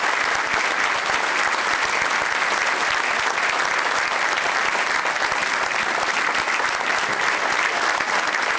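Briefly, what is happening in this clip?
Large theatre audience applauding steadily, a long, unbroken round of clapping greeting a performer's entrance.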